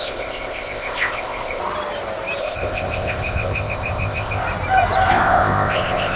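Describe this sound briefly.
Birds chirping, whistling and trilling all round.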